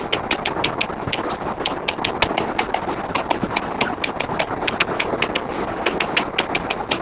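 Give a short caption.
A stylus tip clicking and tapping on a tablet's glass screen during handwriting.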